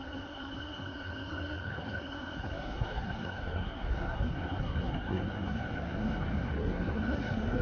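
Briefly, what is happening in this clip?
Inside a JR East E217 series motor car with a Mitsubishi IGBT VVVF inverter, at a station stop.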